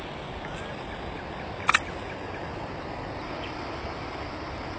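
Outdoor ambience: a steady low rumble with faint, scattered bird chirps, and one short, sharp double call or click about two seconds in.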